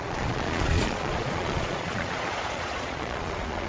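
Sea water washing steadily around a sailing ship, with one louder surge of water about a second in.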